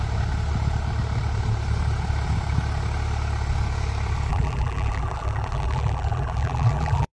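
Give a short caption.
Tractor's diesel engine running steadily as it pulls a rotavator tilling the field.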